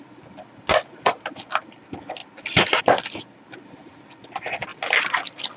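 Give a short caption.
Cardboard trading-card box being handled and opened.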